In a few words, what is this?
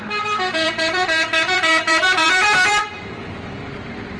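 bus horn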